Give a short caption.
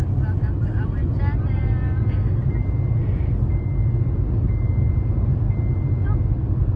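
Steady low road and engine rumble inside a car's cabin at highway speed, with voices talking now and then over it.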